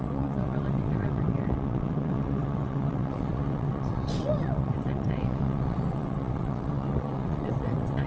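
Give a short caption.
Road and wind noise of a moving car heard from inside the cabin.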